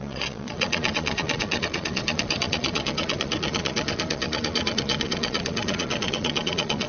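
JUKI PLK-J computerized pattern sewing machine stitching two layers of heavy nylon webbing, its needle running at a rapid, even rhythm that picks up about half a second in. A steady low hum lies underneath.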